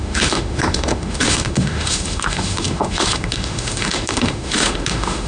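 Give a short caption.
Hands pressing, kneading and stretching slime, giving many small irregular crackling pops and squishes.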